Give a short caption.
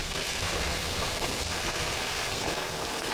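Open canoe moving across choppy lake water, with water lapping and trickling along the hull and a few light paddle splashes.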